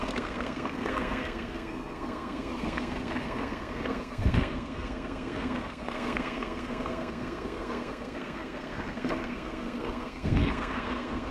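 Mountain bike riding down a dirt singletrack: steady rolling tyre noise and wind on the camera microphone, with three low thumps over bumps.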